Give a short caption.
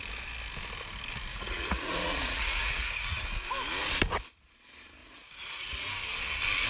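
Dirt bike engines revving up and down, the pitch rising and falling, on a rough woods trail.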